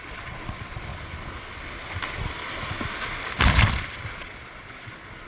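Rushing white water against a kayak's hull, with a loud splash about three and a half seconds in as the paddle blade throws water over the deck-mounted camera.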